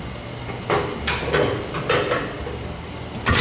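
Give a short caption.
1947 Farmall B's four-cylinder engine being started on choke: a few uneven bursts as it turns over.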